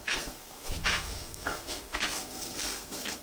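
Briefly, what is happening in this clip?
Hands kneading a soft, oily dough on a plastic board.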